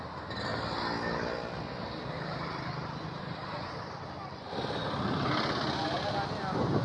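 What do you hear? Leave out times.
Busy street traffic of motorcycles and auto-rickshaws passing.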